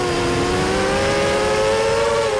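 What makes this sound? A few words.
quadcopter motors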